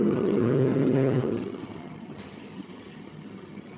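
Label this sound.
motor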